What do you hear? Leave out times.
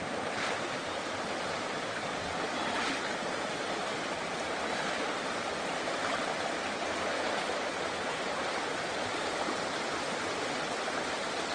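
Shallow mountain creek rushing over rocky riffles and boulders.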